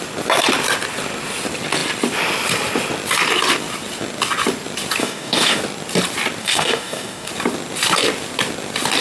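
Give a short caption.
Irregular scrapes and clicks of a trowel working cement mortar against a wall, with small stone strip tiles knocking as they are pressed into place.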